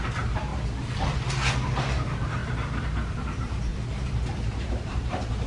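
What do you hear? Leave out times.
A pet dog panting close by, over a low steady hum.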